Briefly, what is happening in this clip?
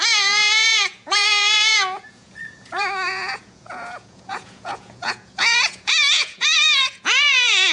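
Husky puppy howling: a string of short yelps and drawn-out, wavering howls.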